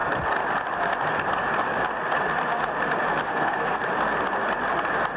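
Audience applauding steadily, a continuous crackle of many hands clapping.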